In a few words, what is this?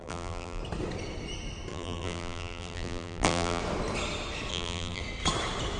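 badminton rally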